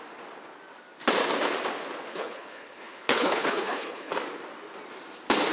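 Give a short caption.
Fireworks going off.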